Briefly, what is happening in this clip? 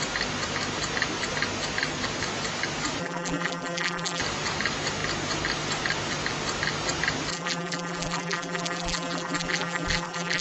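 Clock movement ticking faintly and evenly, over steady tape hiss.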